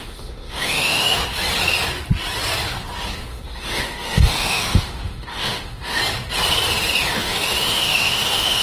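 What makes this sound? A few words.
RC truck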